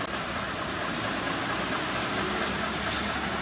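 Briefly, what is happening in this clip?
Heavy diesel engine running steadily.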